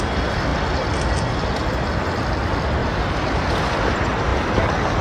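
Steady outdoor city noise with low wind rumble buffeting the microphone.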